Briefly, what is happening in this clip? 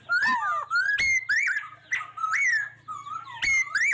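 Black-throated laughingthrush singing loud, clear whistled phrases that glide up and down, with sharp clicks between some of them.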